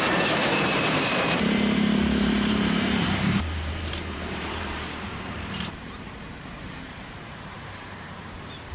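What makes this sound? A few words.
jet airliner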